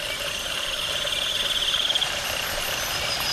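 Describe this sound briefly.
A chorus of frogs calling from the pond.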